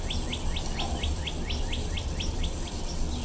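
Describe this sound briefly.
Budgies chirping softly.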